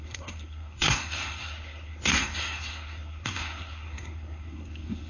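Two loud shotgun shots about a second apart, fired at clay targets in trench (fosse) trap shooting, each with a short echoing tail. A fainter shot follows about a second later.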